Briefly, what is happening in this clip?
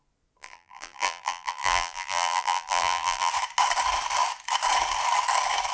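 Comandante C40 MK3 hand coffee grinder with Nitro Blade conical burrs being cranked through whole coffee beans: the crunch and crackle of beans breaking between the burrs.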